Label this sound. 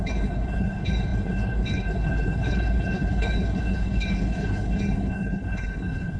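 diesel locomotive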